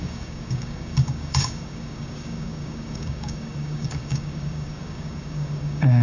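A few scattered computer keyboard key presses as values are typed into software settings fields, the sharpest about one and a half seconds in, over a low steady hum.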